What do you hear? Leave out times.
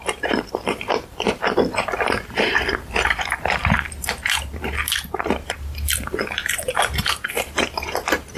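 Close-miked chewing of a mouthful of small fish roe.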